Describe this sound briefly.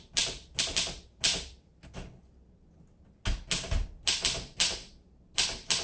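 1942 Royal Companion portable manual typewriter being typed on.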